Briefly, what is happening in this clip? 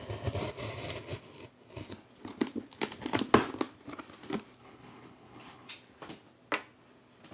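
A cardboard shipping box being opened by hand.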